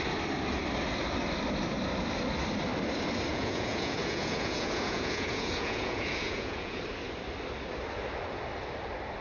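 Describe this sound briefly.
Scoot Boeing 787 airliner's Rolls-Royce Trent 1000 turbofans on landing approach, gear down.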